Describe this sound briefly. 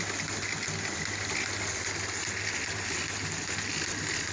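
Automatic horizontal rolling labeling machine running: a steady hum under rapid clicking and ticking from the mechanism.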